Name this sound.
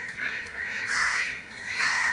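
crow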